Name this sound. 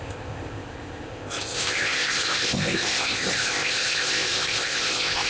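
water tap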